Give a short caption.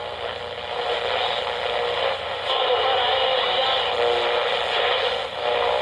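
Old-radio static and hum through a narrow, tinny band, with faint steady tones in the noise.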